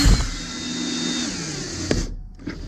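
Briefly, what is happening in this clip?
Cordless drill-driver driving screws into an RC car's plastic gearbox holders and chassis: the motor runs in repeated bursts, its pitch rising and falling as it spins up and slows when the screw seats. A few light clicks of parts being handled come first, before the driver starts.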